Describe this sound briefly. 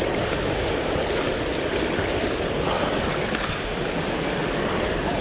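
Ocean swell washing and breaking against a sandstone rock ledge, with wind buffeting the microphone.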